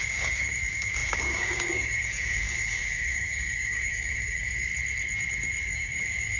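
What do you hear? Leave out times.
Steady chorus of crickets and other insects: continuous high trilling at several pitches, with a few faint rustles in straw.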